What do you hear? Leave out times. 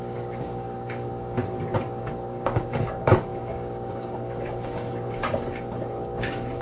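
Humidifier fan running with a steady hum, with scattered light clicks and taps on top.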